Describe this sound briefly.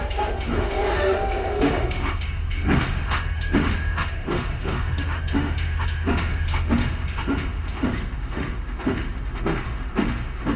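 Battery-powered toy steam locomotive running on its plastic track.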